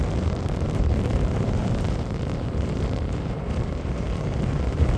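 Low, steady rumble of distant jet airliner engines, mixed with wind buffeting the microphone.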